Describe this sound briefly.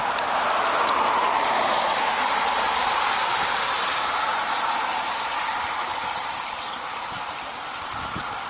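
Small shallow creek flowing: a steady rushing babble of water.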